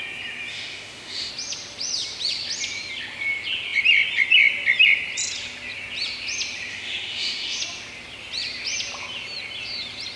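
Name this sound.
bird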